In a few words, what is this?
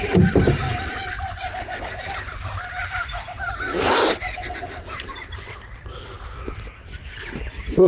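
toolbox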